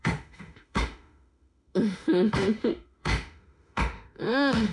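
A series of sharp taps or thumps at irregular intervals, mixed with short wordless vocal sounds from a young child, one rising and falling in pitch near the end.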